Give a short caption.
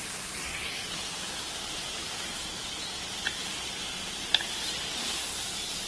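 Shredded vegetables sizzling steadily in a pot as they are stir-fried.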